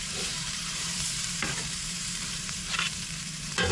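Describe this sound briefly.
Food sizzling steadily on a Blackstone flat-top griddle, with short bursts of scraping and stirring on the cooktop several times.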